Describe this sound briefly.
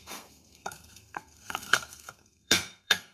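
Rounding hammer striking a hot skillet blank in the cup of a swage block.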